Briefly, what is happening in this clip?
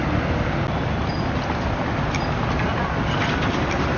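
Passenger ferry's engine running as the boat comes in to the pier, a steady low rumble.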